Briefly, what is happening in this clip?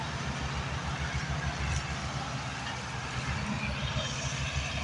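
Several diesel farm tractors running hard together, towing a heavily loaded sugarcane trailer: a steady, pulsing low engine chug.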